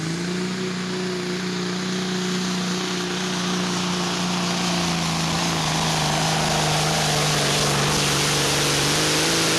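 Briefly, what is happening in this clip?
Pro stock diesel semi truck under full load pulling a weighted sled.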